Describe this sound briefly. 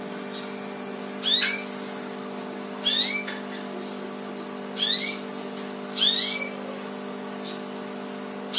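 Caged domestic canary singing in a house-sparrow style.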